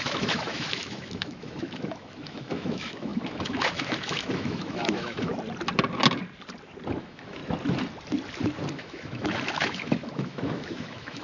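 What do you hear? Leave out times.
Wind buffeting the microphone over water splashing and slapping against the side of an inflatable boat, with irregular splashes from a hooked horse-eye jack thrashing at the surface right beside the boat.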